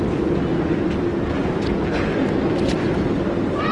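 Steady background murmur of a large sports hall with spectators, with a few faint taps. A shouted voice, the kind of kiai an attacker gives, starts right at the end.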